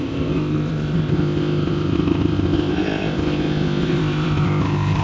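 A small engine running steadily at an even speed, loud and close.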